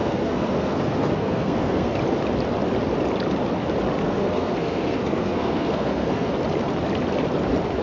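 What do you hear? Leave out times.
Shallow river running over rocks: a steady rush of flowing water, with faint small splashes ticking now and then.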